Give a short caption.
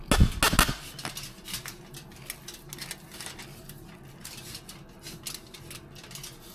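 Kitchen handling noise: utensils and dishes clinking and knocking.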